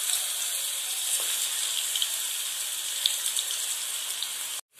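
Onion pakoda batter deep-frying in hot oil in a kadai: a steady sizzle with fine crackling. It cuts off abruptly near the end and comes back fainter.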